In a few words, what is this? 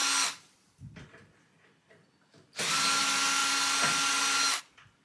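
cordless drill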